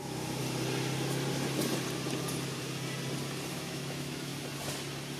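Steady low hum of a running engine, with a few faint clicks over it.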